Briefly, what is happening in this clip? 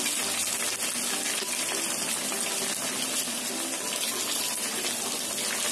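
Tempe and tofu pieces coated in yellow spice paste frying in oil with a steady sizzle.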